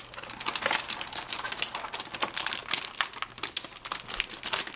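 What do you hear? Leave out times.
Metallized anti-static bag crinkling and crackling as it is handled with a motherboard inside.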